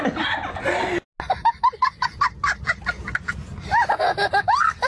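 Laughter from a man and a child that cuts off abruptly about a second in; after a brief silence a young boy laughs hard in rapid high-pitched bursts, breaking into longer rising cries of laughter near the end.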